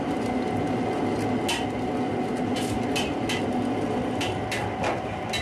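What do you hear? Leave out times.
Metal lathe running while a single-point tool cuts a trapezoidal thread into a steel shaft.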